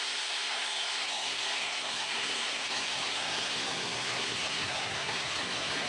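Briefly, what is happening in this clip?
Magnetic-base drill's electric motor running steadily as its cutter bores into a locomotive's steel plate, a loud whining drone with a constant hum.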